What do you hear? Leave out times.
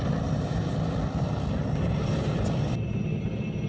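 Sikorsky S-64 Skycrane heavy-lift helicopter's rotors and turbine engines running steadily as it hovers with a transmission-tower section slung beneath it. Heard from a vehicle.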